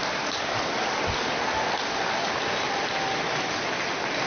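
Audience applauding: a large crowd of people clapping at once, steady throughout.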